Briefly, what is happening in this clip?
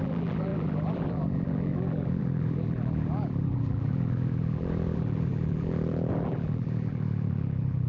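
Honda Grom's small single-cylinder four-stroke engine heard from the rider's seat while riding, over a steady rumble of wind on the microphone.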